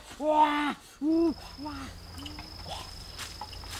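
A chicken clucking and cackling: one long drawn-out call, then a few shorter calls that fade away. From about a second in, a steady high-pitched insect call joins.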